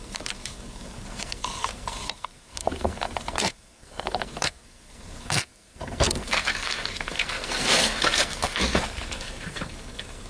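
Handling noise: scattered sharp clicks and taps, with a rustle about seven and a half seconds in, as the new plastic valve module and its O-ring are handled.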